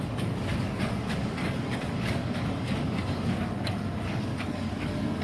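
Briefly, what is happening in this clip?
Hitachi Zaxis 210F amphibious excavator travelling on its steel pontoon tracks: the diesel engine runs steadily under a continuous rattle and clank of the track chains and cleats.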